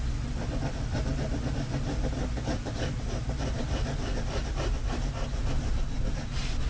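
Graphite pencil scratching on drawing paper in short strokes, louder and more frequent in the second half, over a steady low hum.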